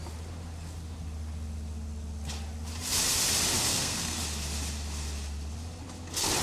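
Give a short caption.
Excavator's diesel engine running steadily while its bucket tears into a wooden house with a corrugated-iron roof.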